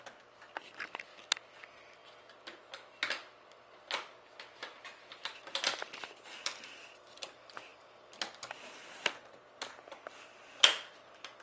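Plastic screen bezel of an Acer Aspire 5253 laptop being pressed onto the lid, its snap clips clicking into place one after another: irregular sharp clicks with short plastic rustles between them, the loudest near the end.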